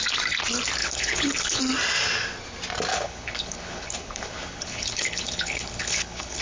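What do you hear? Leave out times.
Water dripping into a sink full of standing water, single drops falling at irregular intervals.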